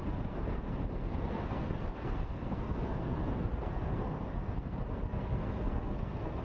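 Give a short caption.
1962 Ferrari 250 GT/E's 3-litre V12 running as the car drives along, heard close over the open engine bay.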